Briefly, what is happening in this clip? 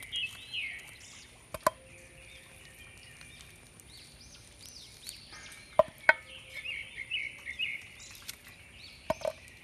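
Birds calling repeatedly in the background in short, high, rising-and-falling calls that come in clusters. Four sharp knocks with a short ring, from jackfruit bulbs dropped into a metal bowl, are the loudest sounds.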